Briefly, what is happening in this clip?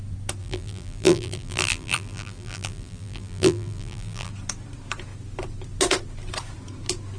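Small scattered clicks and taps of an iPod Mini's casing and plastic end parts being handled and pressed back together. A few clicks are sharper.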